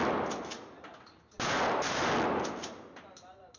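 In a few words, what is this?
gunshot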